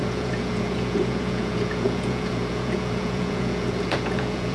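A snail shell being dipped and shaken in a plastic beaker of water, with faint water sloshing over a steady low mechanical hum. A light knock about four seconds in as the shell is set down on the table.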